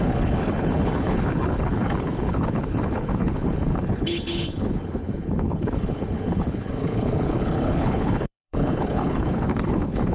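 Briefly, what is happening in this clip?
Bajaj Pulsar RS 200's single-cylinder engine running on the move.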